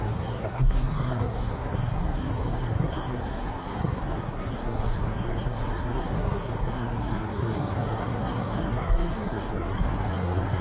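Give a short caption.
A steady outdoor chorus of insects chirping in fast, even pulses, over a constant rushing background.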